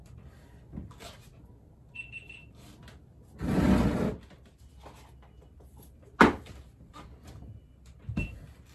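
Handling sounds while dispensing and mixing epoxy: a short rustling, squirting burst about three and a half seconds in, then a sharp knock a few seconds later and a lighter click near the end.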